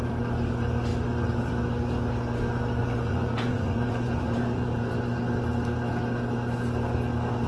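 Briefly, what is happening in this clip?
Electrolux top-loading washing machine in its spin cycle, its drum spinning a pair of sneakers: a steady motor hum with an even drone.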